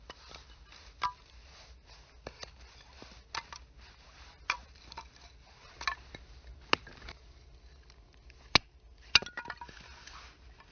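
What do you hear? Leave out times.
Firewood being split into kindling with a knife and a wooden baton: sharp wooden knocks and cracks at irregular intervals, with split sticks knocking together.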